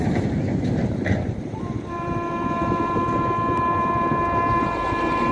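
Electric locomotive horn, likely the WAP-4's, sounding one long steady blast of about four seconds that starts about two seconds in and cuts off near the end, over a steady low background rumble.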